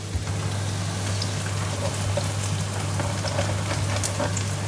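Battered fritters frying in shallow oil in a nonstick frying pan: a steady sizzle with small crackles over a steady low hum.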